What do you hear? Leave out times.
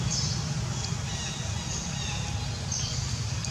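A steady low rumble with faint, brief high bird chirps now and then.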